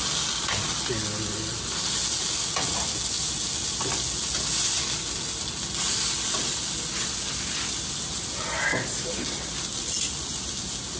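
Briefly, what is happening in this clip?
Sausage patties sizzling in a frying pan, with sharp clicks of metal tongs against the pan as they are turned.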